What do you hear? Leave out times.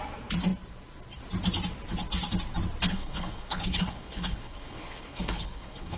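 Typing on a computer keyboard, with sharp key clicks scattered through, under a low voice humming along on and off.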